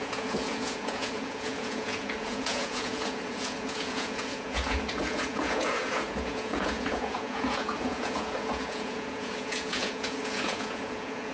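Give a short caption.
Sparse light taps of a small cardboard box being handled and opened.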